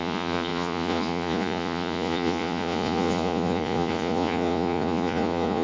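Small drips and light splashes of shallow water in a turtle tub: scattered, irregular faint clicks over a steady low hum.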